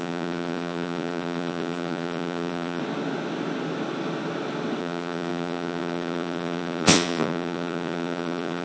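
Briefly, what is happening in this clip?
Stud welding gun firing, each weld a single sharp crack.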